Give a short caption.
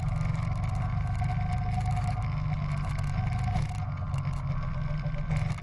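Go-kart engine running as the kart drives the track, heard from on board over a steady low rumble.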